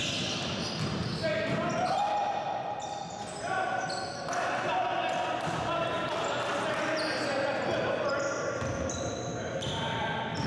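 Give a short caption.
Basketball game sounds in a gym: the ball bouncing on the hardwood court, many short, high sneaker squeaks and players' voices, with the echo of a large hall.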